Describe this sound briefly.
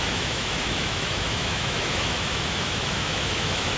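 Large waterfall plunging into its pool: a steady, unbroken rush of falling and churning water.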